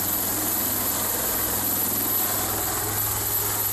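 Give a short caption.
HAL Dhruv twin-turboshaft police helicopter flying overhead.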